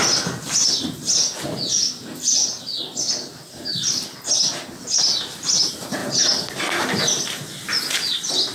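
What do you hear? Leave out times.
Small birds chirping steadily.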